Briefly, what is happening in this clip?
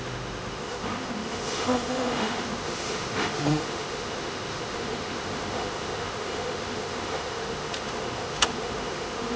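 Honeybee colony buzzing steadily at an open hive, a continuous hum of many bees. A few sharp clicks break in.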